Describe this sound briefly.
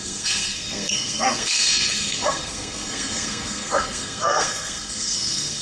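A dog giving several short yips and barks, with a sharp click among them.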